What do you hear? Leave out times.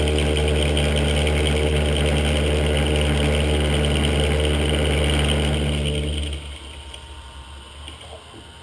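Titan TM25V milling machine's spindle running a twist drill in its drill chuck, drilling bright mild steel. It starts briefly, stops.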